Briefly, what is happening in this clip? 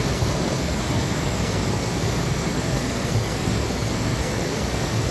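Steady rush of a rocky river running over small rapids.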